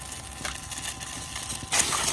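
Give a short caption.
Hot cooking oil in a wok over a wood-burning camp stove sizzling lightly.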